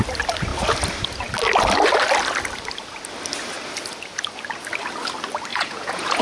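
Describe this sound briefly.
A kayak paddle dipping and splashing in calm creek water.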